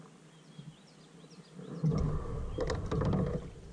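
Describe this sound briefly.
Branches of a riverbank brush pile rustling and cracking as they are grabbed and pulled by hand.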